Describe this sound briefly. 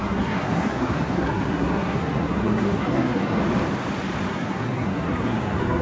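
Wind buffeting the microphone over a low, steady hum of ship engines from a container ship and its attending tug, with the wash of river water.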